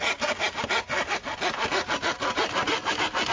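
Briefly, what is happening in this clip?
A hand saw cutting through bamboo: rapid, steady back-and-forth strokes that stop briefly a few times and resume.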